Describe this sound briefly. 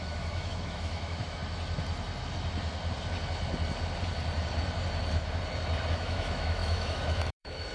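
Diesel freight locomotives passing close by: a steady, loud engine drone with a high whine over it and the rumble of wheels on rail.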